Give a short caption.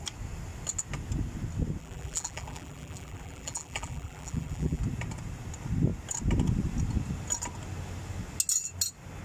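Hands working a pressure pump controller and its threaded metal pipe fittings loose.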